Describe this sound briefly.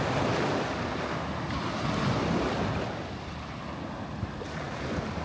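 Small waves lapping and washing up a shell-and-gravel beach.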